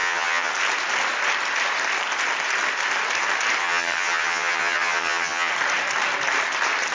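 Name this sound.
applause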